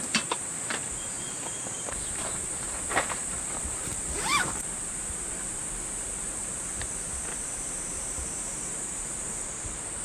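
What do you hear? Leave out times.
Insects singing steadily in a high-pitched drone.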